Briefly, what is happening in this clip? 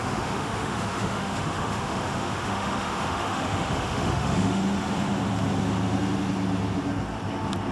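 Classic cars' engines and exhausts running as they roll slowly past at low speed.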